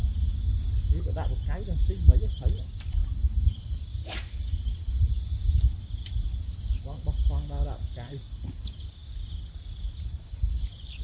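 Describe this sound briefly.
Insects trilling in a steady, high-pitched chorus over a low rumble, with a few sharp clicks.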